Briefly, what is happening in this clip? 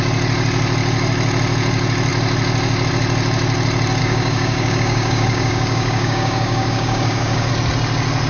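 Fire engine's diesel engine idling steadily.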